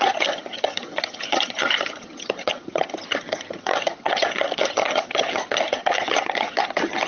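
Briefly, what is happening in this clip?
Plastic mixing stick stirring white glue and borax solution in a clear plastic bowl.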